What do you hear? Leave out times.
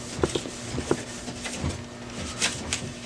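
A lint-free cloth wiping the glass strip of a printer's scanner: soft rubbing and handling noise with a few light clicks and taps against the plastic scanner housing.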